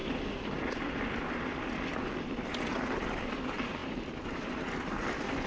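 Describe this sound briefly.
Mountain bike riding down a bumpy dirt trail: steady rolling noise of the tyres on dirt and stones with the bike rattling, and a few sharp knocks along the way.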